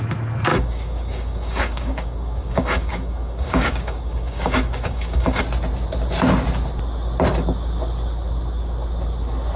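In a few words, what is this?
knocking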